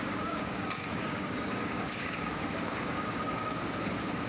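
Steady mechanical hum with a constant thin whine, the background din of machinery at a busy wet fish market.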